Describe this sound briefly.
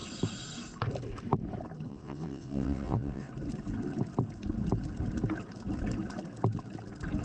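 Scuba regulator breathing heard underwater.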